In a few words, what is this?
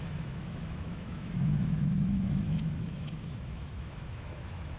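truck engine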